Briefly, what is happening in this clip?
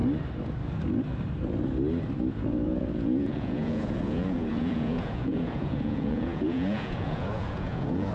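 Dirt bike engine revving up and down without pause as the rider works the throttle and shifts gears, heard close up from the rider's helmet.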